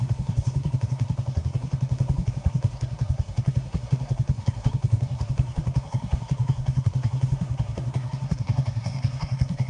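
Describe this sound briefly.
Yamaha Y15ZR's 150 cc single-cylinder four-stroke engine breathing through a YYPang 28 mm 'cutting standard' exhaust. It is blipped into several quick revs that rise and fall.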